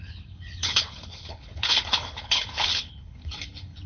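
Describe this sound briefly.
Steel cleavers with tubular steel handles clinking and clanking against one another as they are picked up and laid back on the pile, in sharp metallic clinks scattered through, bunched in several clusters. Behind them, birds chirp rapidly for much of the time, over a low steady rumble.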